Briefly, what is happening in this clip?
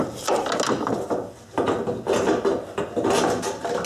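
Plastic headlight assembly of a 1997 Nissan Maxima being worked loose and pulled out of its opening by hand: irregular clicks, knocks and scrapes of plastic against the car body.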